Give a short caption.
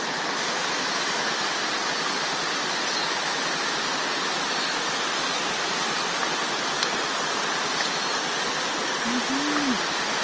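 River water flowing steadily, a constant rush of noise.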